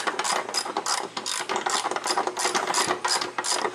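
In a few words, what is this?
ratchet wrench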